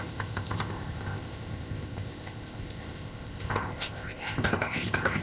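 Tomato-and-spice masala sizzling steadily in a pot. From about three and a half seconds in, a spatula scrapes and stirs as yogurt is added to the masala.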